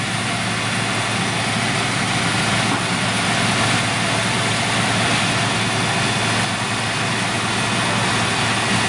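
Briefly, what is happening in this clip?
Fire truck's diesel engine running steadily, under a constant hiss.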